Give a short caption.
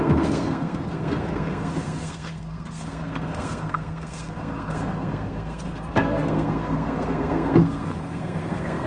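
Garbage truck running steadily.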